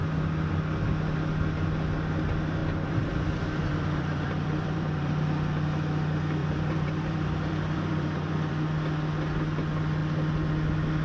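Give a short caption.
Allis-Chalmers crawler tractor's engine running at a steady, even speed under load as it drags a pulling sled slowly down the track.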